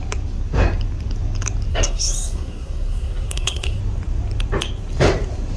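A kitten crunching and chewing dry kibble: about eight sharp, irregularly spaced crunches over a low steady hum.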